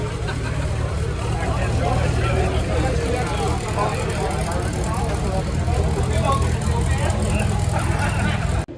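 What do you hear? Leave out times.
An engine idling steadily with a low drone, under the chatter of people standing around.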